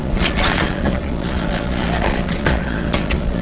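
A few light clicks and taps as a toothbrush is dipped and worked into a small jar of activated charcoal tooth-whitening powder, over a faint steady hum.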